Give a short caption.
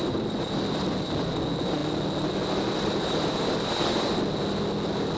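Dirt-track race car engine heard from inside the cockpit under racing throttle.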